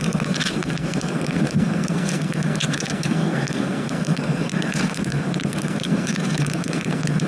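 Wood campfire crackling, with many sharp, irregular pops and snaps.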